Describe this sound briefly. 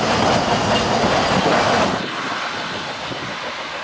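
Narrow-gauge Ffestiniog Railway passenger carriages rolling slowly past, their wheels clicking over the rail joints.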